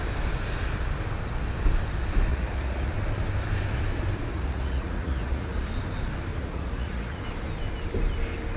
金崙村, Taimali Township - the embankment
Next to the embankment .Traffic Sound, The distant sound of train traveling through